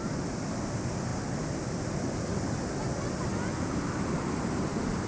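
Waterfall rushing steadily in heavy spate, its flow swollen by rain upstream. The sound cuts out for a split second near the end.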